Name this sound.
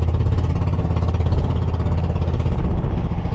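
boat engine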